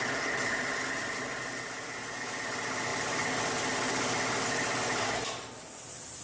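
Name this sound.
air compressor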